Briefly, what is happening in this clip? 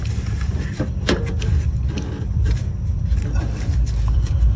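Scattered sharp clicks and short rattles of plastic wiring clips and a corrugated harness loom being worked free by hand in an engine bay, over a steady low hum.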